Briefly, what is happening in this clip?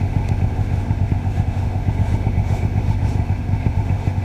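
Paramotor engine idling steadily.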